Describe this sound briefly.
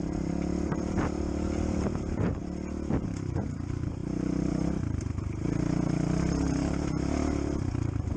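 250 dirt bike engine running under way on a rough, stony track, its revs rising and falling repeatedly as the rider accelerates and eases off, with clatter from the bike over the stones.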